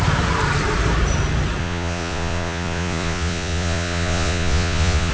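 Street traffic in a busy market: a steady rumble of motorbike and car engines, with faint voices in the background.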